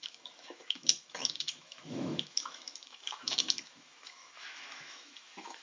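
Close-miked wet mouth sounds of eating sticky honeycomb: irregular lip smacks, tongue clicks and squelches, several a second.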